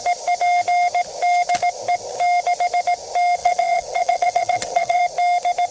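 Morse code (CW) from a small Yaesu portable HF transceiver's speaker. A single steady tone of about 700 Hz is keyed rapidly on and off in dots and dashes, with radio hiss in the gaps.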